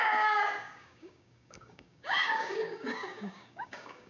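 People laughing: a loud burst of laughter at the start, a short lull, then more laughter a couple of seconds in.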